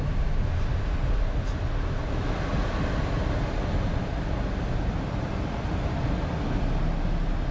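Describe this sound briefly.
Cabin noise inside a moving Skoda Slavia with its three-cylinder 1.0 litre turbo petrol engine: a steady low rumble of engine and tyres on the road, with an even rush of air over it.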